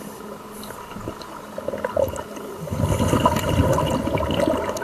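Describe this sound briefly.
Scuba diver breathing through a regulator underwater.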